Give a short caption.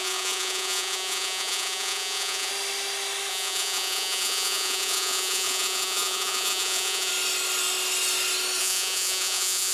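Evolution S380CPS 15-inch dry-cut metal chop saw running at full speed with a steady whine, its carbide-tipped blade cutting through 1.5-inch, 1/8-inch-wall mild steel angle iron.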